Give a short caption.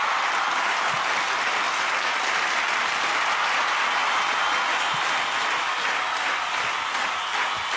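Large audience applauding.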